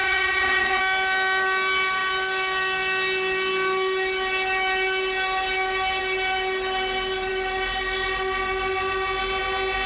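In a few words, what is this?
truck horn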